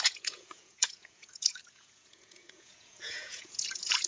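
Wet squelching and a few short sharp clicks as fingers work in waterlogged sand, pulling a sea worm out of its burrow.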